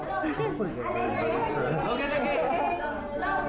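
Overlapping chatter of several people talking at once, with no single voice clear.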